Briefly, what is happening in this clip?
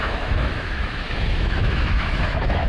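Wind rushing over a GoPro camera's microphone as a mountain bike descends fast on a dusty dirt trail, a steady rumble with tyre noise and scattered sharp clatters of the bike over bumps.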